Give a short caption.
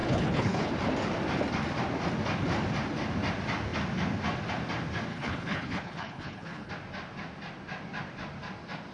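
South Australian Railways 520-class 4-8-4 steam locomotive working hard past at close range, its exhaust beating in a fast rhythm.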